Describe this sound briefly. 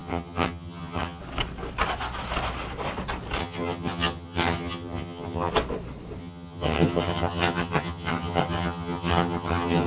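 Aluminum foil crinkling in irregular small crackles as hands crumple and press it around a glass ornament.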